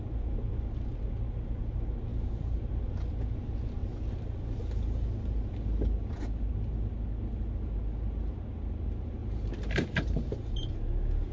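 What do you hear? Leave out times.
Underground car park ambience.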